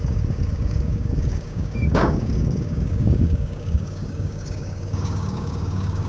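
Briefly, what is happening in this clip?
Diesel engine of a Kubota DC60 combine harvester running steadily.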